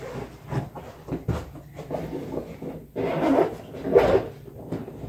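Rummaging for a school binder: a run of short rustles and scrapes of bag, papers and binder being handled, loudest about three to four seconds in.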